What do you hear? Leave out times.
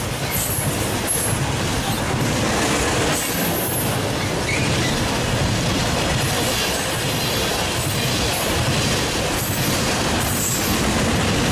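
Cars of a Norfolk Southern freight train rolling past close by: a loud, steady rumble of steel wheels on rail, broken by irregular sharp clacks as the wheels cross rail joints.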